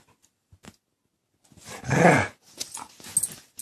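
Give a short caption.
A dog growling in play while wrestling with a kitten, amid short scuffling noises.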